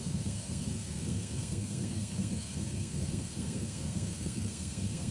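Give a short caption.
Home-made lathe slotting attachment, driven by a worm gear motor, running steadily as its tool cuts slots in the bore of a chucked workpiece, over the steady hiss of an air-and-coolant mist spray.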